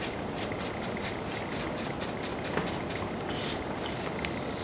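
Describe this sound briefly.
Varnish being applied to a carved wooden figure.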